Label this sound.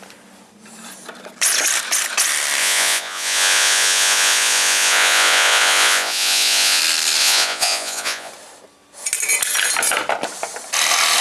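reciprocating saw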